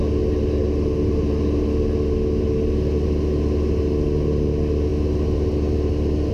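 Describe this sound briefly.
Cessna 172M Skyhawk's four-cylinder Lycoming engine and propeller running steadily in cruise flight, heard inside the cabin as a loud, even drone.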